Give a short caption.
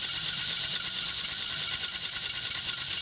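Hand-made 1-inch-scale live steam traction engine running steadily on compressed air: a rapid, even exhaust beat with hissing air and mechanical clatter from the moving parts.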